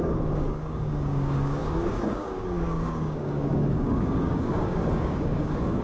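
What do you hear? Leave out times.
A 1999 Sea-Doo GTX Limited personal watercraft's two-stroke twin engine running under way, over a heavy rush of wind and water spray.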